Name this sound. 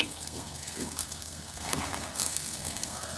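food sizzling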